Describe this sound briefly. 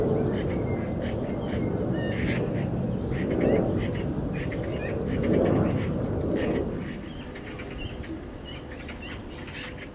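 Eurasian magpies chattering.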